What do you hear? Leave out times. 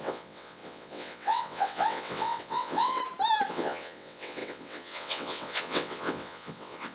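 Great Dane puppy whining.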